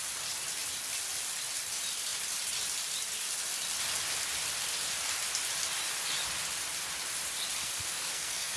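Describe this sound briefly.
Steady rain falling on corrugated metal roofs and a wet concrete yard, with scattered close drips.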